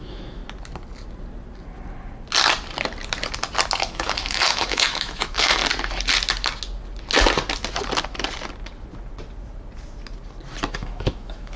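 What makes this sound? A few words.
foil wrapper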